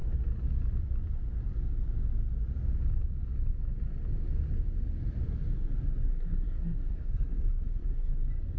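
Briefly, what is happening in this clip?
Steady low rumble of a double-decker bus on the move, its engine and road noise heard from on board.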